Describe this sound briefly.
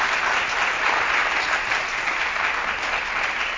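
The band's final chord dies away.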